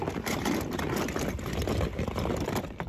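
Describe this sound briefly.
Small die-cast toy cars clinking and rattling against each other and a plastic tub as a hand rummages through them. The clatter comes in several long stretches broken by short pauses.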